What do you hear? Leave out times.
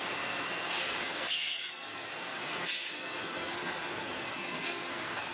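Freight train's autorack and double-stack container well cars rolling past: a steady rumble of steel wheels on rail, with sharp clacks now and then as wheels cross rail joints.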